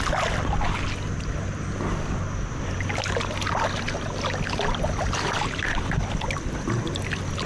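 Creek water splashing and sloshing with scattered clicks and knocks, as a hooked smallmouth bass is brought in and handled.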